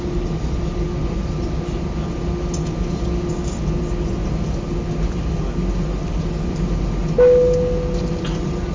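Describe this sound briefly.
Airbus A319's CFM56-5B jet engines running steadily at low power, heard from inside the cabin as a deep rumble with a steady hum.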